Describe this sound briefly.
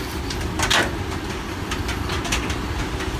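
Scattered light clicks and taps of a small bent metal latch bracket being handled in gloved hands over a bench vise.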